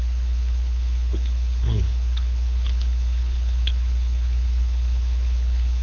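A few faint, scattered clicks from a plastic juice bottle and its cap being handled, over a steady low hum. A brief low vocal sound comes about one and a half seconds in.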